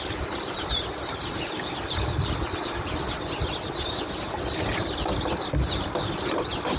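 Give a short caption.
Small birds chirping in the background.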